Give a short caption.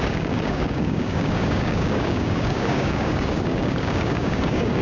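Loud, steady wind buffeting a hand-held camera's microphone in tandem skydiving freefall.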